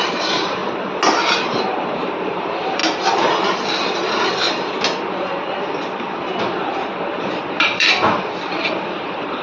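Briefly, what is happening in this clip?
Metal spatula stirring and scraping sugar syrup boiling in a steel kadhai, over a steady bubbling hiss. Sharp clinks of metal on the pan come now and then.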